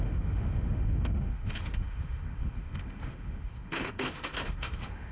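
Low rumble at first, then a quick run of sharp metallic clicks and rattles about three and a half seconds in as the latch and lid of a metal ammunition can are worked open.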